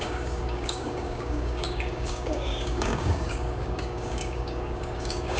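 Eating at the table: scattered small clicks and taps of spoons against bowls and plates, with chewing, over a steady low hum.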